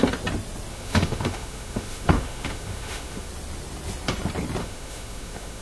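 Plastic knocks and clicks of a dishwasher's filter assembly being handled and pressed into its sump housing to lock it in: a handful of sharp knocks, the loudest a little over two seconds in.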